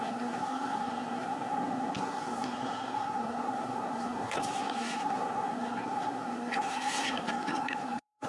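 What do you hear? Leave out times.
Steady mechanical hum of workshop background machinery, with a low tone that pulses evenly.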